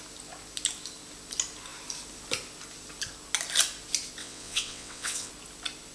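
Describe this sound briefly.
Sticky chewing and mouth clicks from a man eating thick Vegemite by the spoonful, along with the spoon scraping and tapping in the jar.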